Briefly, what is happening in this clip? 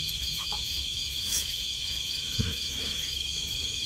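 Crickets chirping in a faint, steady, evenly pulsing chorus.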